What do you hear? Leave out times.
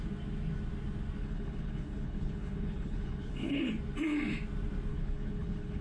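Steady low hum of a car ferry's engines and onboard machinery while under way, heard from high on the ship.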